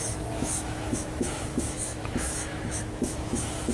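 Chalk writing on a blackboard: a run of about ten light taps with short scratchy strokes between them as an equation is written out, faint against the room.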